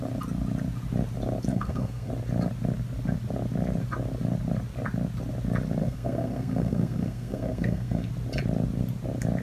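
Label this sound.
cat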